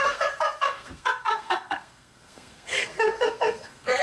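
A person laughing in quick repeated bursts, in two bouts with a short pause between.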